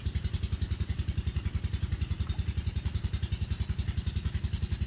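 Small boat engine running steadily, an even fast chugging of about ten beats a second.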